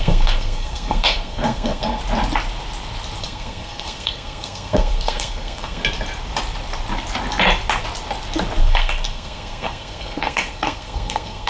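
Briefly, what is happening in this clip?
Knife and fork clinking and scraping on a plate while eating at a table, as scattered sharp clicks over a faint hiss.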